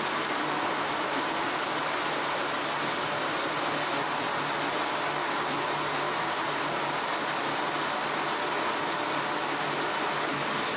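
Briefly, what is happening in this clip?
Electric countertop blender running steadily, puréeing corn kernels into a thick batter for pamonha.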